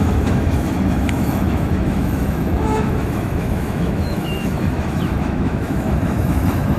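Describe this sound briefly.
Freight train of tank cars and covered hopper cars rolling past, a steady rumble of steel wheels on the rails.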